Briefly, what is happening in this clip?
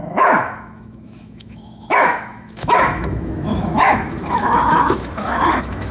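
A Pomeranian barking at a hawk.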